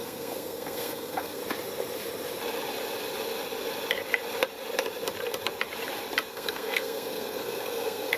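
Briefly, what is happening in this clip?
Diced bacon sizzling and crackling in a frying pan.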